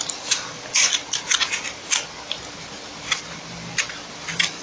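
Light clicks and taps of small plastic parts being handled, about a dozen of them, irregularly spaced.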